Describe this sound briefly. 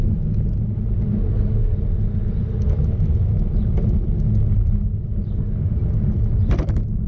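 Wind buffeting the microphone of a camera on a moving road bike, a loud steady low rumble, with scattered small clicks and knocks from the bike on the road.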